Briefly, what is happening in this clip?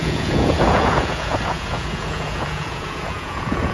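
Detroit Series 60 inline-six diesel of a 1996 Freightliner FLD tractor running at idle, a steady low rumble, with several short sharp sounds through it.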